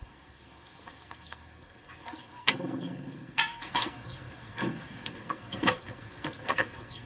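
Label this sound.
frying pan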